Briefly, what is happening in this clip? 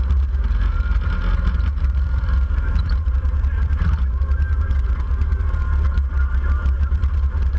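Motorcycle riding along a road, its engine running steadily under a constant deep wind rumble on a bike-mounted camera's microphone.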